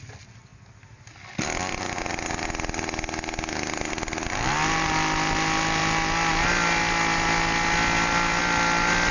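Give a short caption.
Shindaiwa 231 brush cutter's 23 cc two-stroke engine running.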